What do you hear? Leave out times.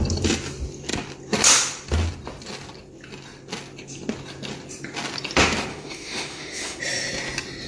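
Fork clinking and scraping against a bowl of noodles, with scattered sharp clicks and knocks.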